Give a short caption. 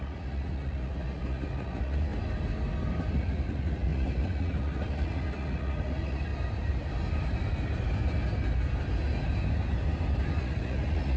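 A train rolling past on the tracks, its wheels rumbling and clacking over the rail with faint high-pitched squealing.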